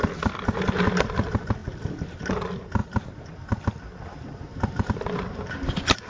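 Paintball gunfire: irregular sharp pops and knocks of markers firing and paintballs striking wooden cable-spool bunkers, with the two loudest close together about six seconds in.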